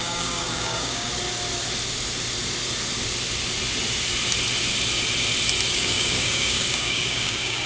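A cicada's buzz swells from rapid pulsing into a loud, very high drone for about two and a half seconds, then cuts off abruptly. A steady high insect chorus runs underneath.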